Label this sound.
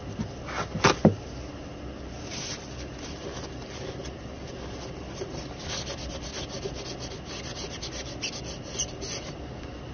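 cloth rubbing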